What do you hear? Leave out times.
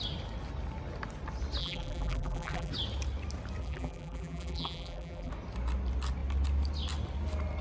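Cats chewing and crunching wet food and dry kibble from plastic tubs, with small clicks throughout.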